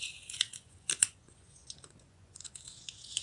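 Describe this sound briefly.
Clear adhesive tape being peeled off the seam of a large plastic surprise egg: a crackling rip that comes in two stretches, with a few sharp clicks as the tape lets go.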